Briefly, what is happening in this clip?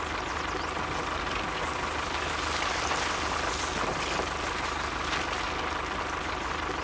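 Toy tractor's motor running steadily as its front-loader blade pushes soil.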